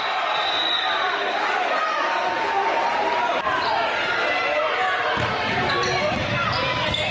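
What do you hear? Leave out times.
Live sound of a basketball game in a school gym: the ball bouncing on the hardwood court, with indistinct voices of players and spectators calling out in the hall.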